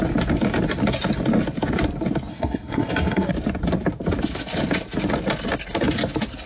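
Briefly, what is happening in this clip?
A small screwdriver working Torx screws out of a plastic footwell trim panel.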